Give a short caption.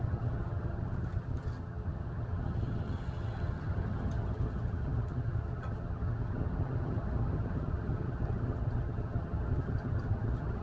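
Scania K320IB4x2 bus's diesel engine and drivetrain running steadily: a deep, even drone at a constant pitch with no revving or gear changes.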